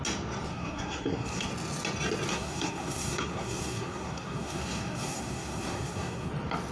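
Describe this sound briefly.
A cooking spoon knocking and scraping against a nonstick frying pan while an egg omelette is turned and pressed, over a faint steady sizzle of frying.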